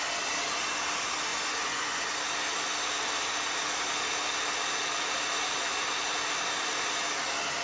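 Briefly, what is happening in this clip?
Handheld hair dryer running steadily: a rushing blast of air with a steady whine from its motor.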